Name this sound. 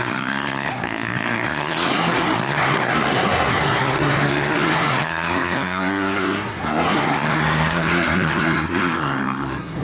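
motorcycle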